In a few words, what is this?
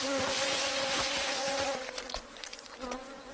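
bees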